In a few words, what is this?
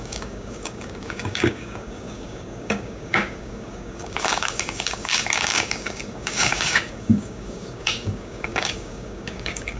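plastic bag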